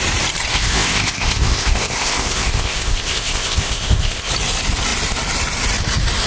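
Lumps of charcoal tipped from a plastic sack, the sack rustling as the lumps tumble and clatter onto a pile of dry sticks, over a steady low rumble.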